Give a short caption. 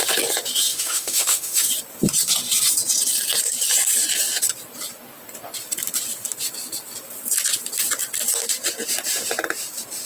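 Plastic packaging and rolls of clear printed decorative tape crinkling and rustling as they are handled and unrolled.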